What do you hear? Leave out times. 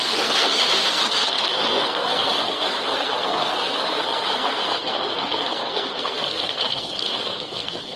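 Storm surf breaking and washing up a pebble beach.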